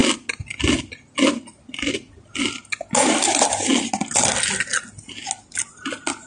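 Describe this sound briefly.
Mamee Ghost Chili Pepper Black Crisps being chewed close to the microphone: irregular crunches with short gaps.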